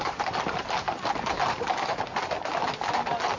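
Hooves of a tight pack of ridden Camargue horses striking an asphalt road: a dense, rapid, unbroken run of hoofbeats from many horses at once.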